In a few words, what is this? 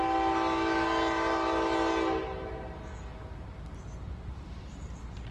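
train horn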